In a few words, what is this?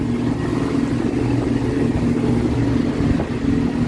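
motorboat engine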